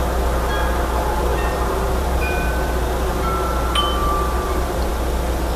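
Chimes ringing, single clear notes at different pitches about one or two a second, with one struck a little sharper about three and a half seconds in, over a steady low hum.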